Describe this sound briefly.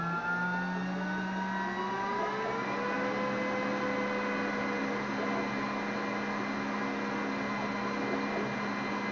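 Glowforge Pro laser cutter powering up.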